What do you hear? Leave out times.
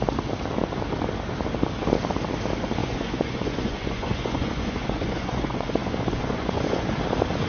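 Vehicle driving, heard from inside the cabin: steady engine and road noise.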